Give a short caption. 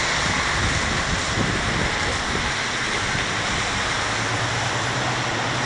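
City street traffic on wet roads: a steady hiss of tyres on wet pavement from passing cars and buses.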